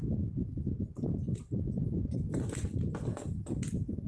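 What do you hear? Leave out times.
Plastic pens clicking and clattering as they are picked out of a holder, handled and tapped against the desk, with a ballpoint tried out on a notepad; the clicks come irregularly over a steady low rumble.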